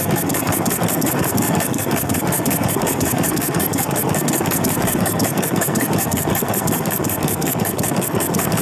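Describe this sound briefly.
A single-cylinder vintage stationary farm engine runs steadily with a fast, even beat while belching thick smoke. It is a poorly maintained, 'sick' engine.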